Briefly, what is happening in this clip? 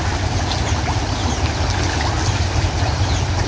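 Steady wind rumble on the microphone over a pond, with many faint small splashes and plops of catfish taking feed at the water surface.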